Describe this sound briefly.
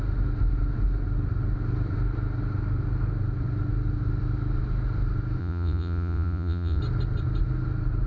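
Suzuki GS500's air-cooled parallel-twin engine running steadily at a cruise, its pitch drifting only slightly, over the hiss of wind and tyres on a wet road.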